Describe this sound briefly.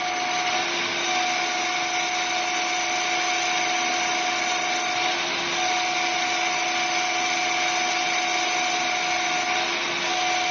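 Small CNC lathe with a turret toolholder running a turning cycle on a metal part.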